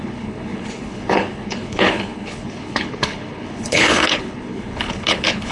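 Clinks and rattles of a gold-toned metal pendant with dangling bead and pearl hangings being handled and turned over, in several short bursts, the longest about three and a half seconds in.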